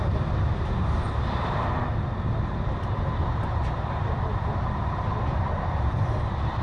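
Regional TER passenger train running at speed, heard from inside the carriage: a steady low rumble of the wheels on the rails, with a faint steady hum and a few faint ticks.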